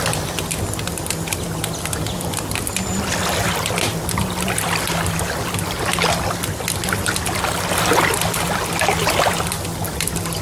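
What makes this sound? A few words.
water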